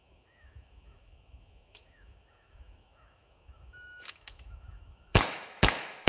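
A shot timer beeps, and about a second later a handgun fires four rapid shots about half a second apart at a rack of 6-inch steel plates. Faint birdsong comes before the beep.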